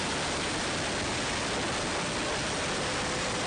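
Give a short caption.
Honda CG125 single-cylinder four-stroke motorcycle riding at speed.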